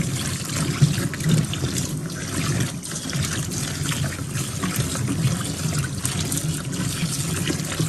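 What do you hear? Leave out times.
Kitchen tap running into a stainless steel sink full of peppers while a hand swishes and rubs them in the water.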